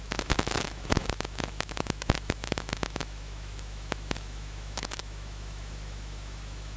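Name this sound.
static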